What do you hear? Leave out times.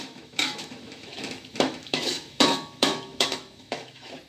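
A spatula knocking and scraping against an aluminium wok as a thin spiced sauce is stirred.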